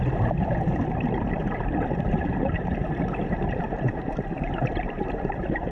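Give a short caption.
Scuba regulator breathing underwater.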